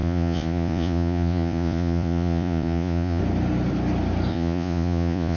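Steady low machine hum running at an even level, with a few faint clicks.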